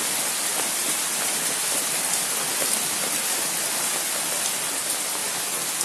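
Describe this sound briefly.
Steady rain falling, with many small drop ticks striking an umbrella held overhead.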